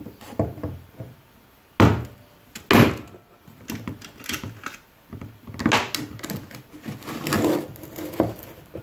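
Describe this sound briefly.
Hand impact driver being struck to loosen a Phillips screw in a lawn tractor's plastic footrest.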